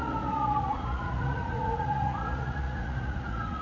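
Emergency vehicle siren wailing, its pitch gliding slowly down and back up in long sweeps, with two wails overlapping, heard through an open door.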